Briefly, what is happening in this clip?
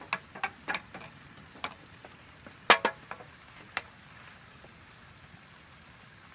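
A knife scraping and tapping food scraps off a metal plate onto a wooden board: a run of small clicks and scrapes.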